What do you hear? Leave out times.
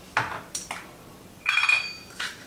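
Salt and pepper being ground into a dressing: a run of rapid dry clicks.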